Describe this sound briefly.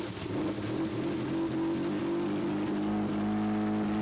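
The Jaguar XJR-16's turbocharged 3.5-litre V6 racing engine runs at idle with the car stationary.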